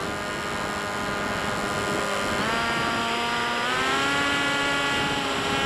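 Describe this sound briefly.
Electric motor and propeller of a Skyhunter RC plane, heard from its onboard camera over a rush of air.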